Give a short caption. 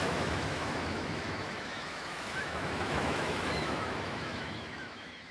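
Ocean surf.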